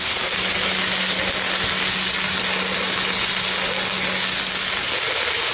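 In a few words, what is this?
sizzling meat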